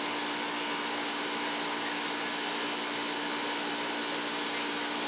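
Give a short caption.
Compressed-air paint spray gun hissing as it lays down a first coat of paint.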